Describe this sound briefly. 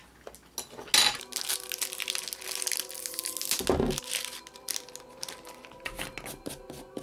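Plastic snack wrapper of crackers torn open and crinkled.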